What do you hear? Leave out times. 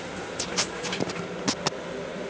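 Steady hum of a Long Island Rail Road M7 railcar heard inside its restroom, with a few sharp clicks and rattles.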